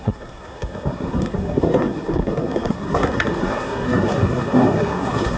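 River water splashing and lapping around kayaks, with wind noise on the microphone and a couple of light knocks.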